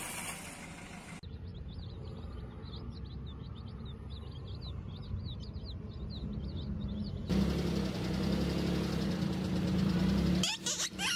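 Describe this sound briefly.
A car's engine runs at low speed while its tyre rolls over a series of objects: plastic cups, dry noodles and rubber toys. Sharp cracks and crunches come as they are crushed. The sound changes abruptly several times, where one short clip gives way to the next.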